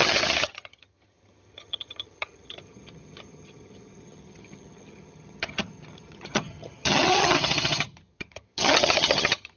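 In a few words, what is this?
impact wrench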